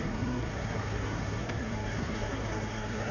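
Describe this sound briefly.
Dual-sport motorcycle engine running at an even pace while riding a dirt road.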